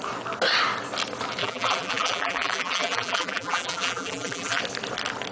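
Puppy eating dry kibble from a stainless steel bowl: irregular crunching and clicking as it chews and its muzzle pushes the kibble about in the metal bowl.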